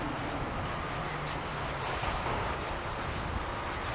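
Steady road traffic noise from a city street: the constant rumble and hiss of passing vehicles.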